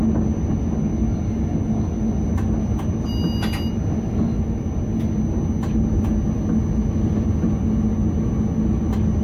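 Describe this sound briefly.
Škoda RegioPanter electric multiple unit running, heard from the driver's cab: a steady rumble of wheels on track with a faint, slightly drifting traction whine and occasional clicks.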